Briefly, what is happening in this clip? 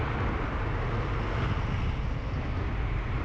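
Steady low wind rumble on the microphone of a camera riding on a moving bicycle.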